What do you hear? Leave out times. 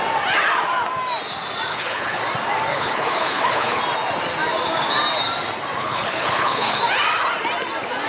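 Indoor volleyball rally in a large hall: ball contacts and bounces on the court over a steady din of players calling and spectators chattering and cheering, with sharp impacts scattered throughout.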